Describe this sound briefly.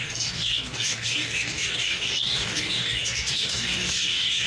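A flock of budgerigars chattering together.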